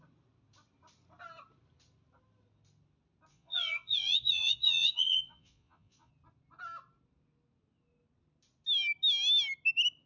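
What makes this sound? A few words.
magpie-robin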